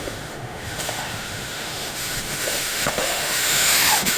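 BMX bike tyres rolling on a concrete skatepark bowl, a steady rush that grows louder as the rider comes close. One sharp knock about three seconds in.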